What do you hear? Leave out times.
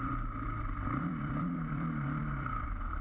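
Motorcycle engine heard from the bike itself while riding a dirt trail.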